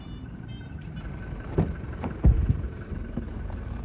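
A car door being opened by its handle, with latch clicks and then a heavy thump about two and a half seconds in, followed by a low rumble.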